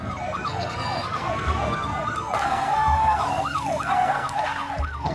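Police car sirens sounding together: a fast yelp sweeping up and down about three or four times a second, over a slower wail that rises and falls.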